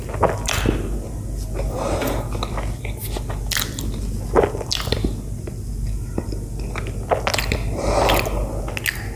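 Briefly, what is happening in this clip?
Close-miked mouth sounds of a person eating soft steamed idli dipped in sambar: chewing and biting, with many irregular sharp clicks and smacks.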